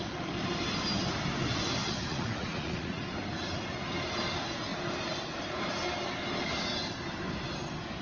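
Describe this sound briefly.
Intermodal freight cars, double-stack container cars and trailers on flatcars, rolling past at steady speed. Their wheels keep up a continuous rumble and clatter over the rails, with thin wavering high-pitched squeal tones over it.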